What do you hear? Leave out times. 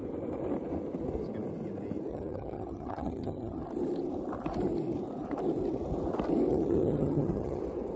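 Longboard wheels rolling on asphalt: a steady rumble.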